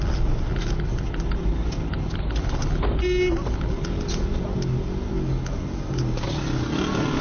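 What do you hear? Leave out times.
Steady road and engine rumble heard from inside a moving car.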